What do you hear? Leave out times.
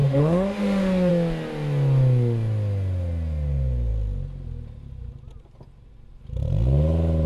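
Toyota Vitz GR Sport's 1NZ-FE 1.5-litre four-cylinder engine free-revving at a standstill through an HKS Silent Hi-Power aftermarket muffler.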